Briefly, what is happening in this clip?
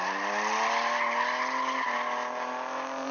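Hillclimb race cars, among them BMW 3 Series saloons, accelerating hard through a bend one after another, engines revving up and dropping back again and again through gear changes as each car passes. Tyres squeal at times.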